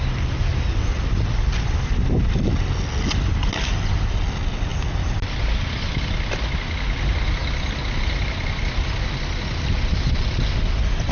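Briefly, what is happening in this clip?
Skateboard wheels rolling on concrete with a steady low rumble. Sharp clacks come at irregular intervals throughout, from the board's tail popping and the board landing.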